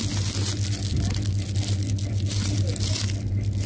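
Thin plastic wrapping on a pack of notebooks being crinkled and torn open by hand, in irregular crackles, with a louder crackle shortly after the start.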